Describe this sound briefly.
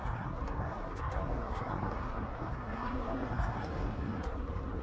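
E-bike riding along a concrete path: steady wind rush and rolling noise, with a faint hum that rises and falls slowly in pitch as the speed changes.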